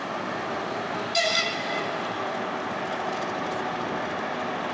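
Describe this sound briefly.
TGM6D diesel-hydraulic shunting locomotive running as it moves slowly past, a steady engine drone.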